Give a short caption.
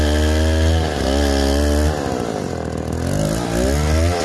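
Two-stroke chainsaw running under load while ripping a log lengthwise, its engine pitch wavering as the chain bites.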